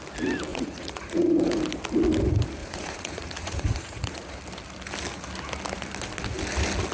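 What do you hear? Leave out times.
Dry grass rustling and crackling under paws and footsteps as the dogs and walkers move through it, faint and intermittent.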